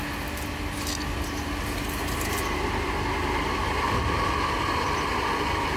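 Small electric centrifugal water pump switched on with a click and running steadily, a constant motor hum over a rushing noise that builds slightly over the first few seconds.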